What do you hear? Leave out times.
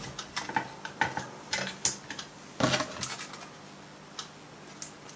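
Knocks and clicks of a computer mainboard being handled, turned over and set down on a desk.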